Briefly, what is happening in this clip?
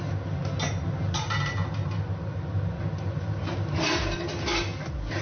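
Kitchenware clinking and knocking a handful of times.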